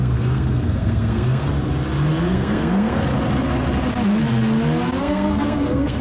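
Import tuner drag cars running steadily on the line, then launching and accelerating hard down the strip. Engine pitch climbs, drops at each gear shift, and climbs again.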